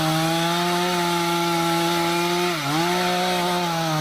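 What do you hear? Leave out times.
Chainsaw at full throttle cutting through the trunk of an anjili (wild jack) tree.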